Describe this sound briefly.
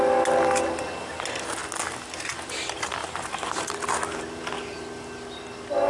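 Distant BNSF locomotive horn sounding for a grade crossing.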